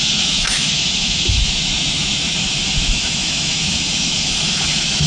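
Steady, high-pitched drone of insects, with one sharp click about three-quarters of half a second in.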